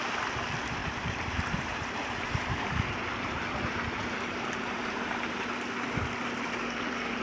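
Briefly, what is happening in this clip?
Steady outdoor hiss with a faint steady hum under it, and scattered low buffets of wind on the microphone.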